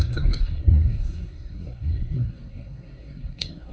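A few faint clicks and low bumps: several clicks in the first half-second, then one more click near the end.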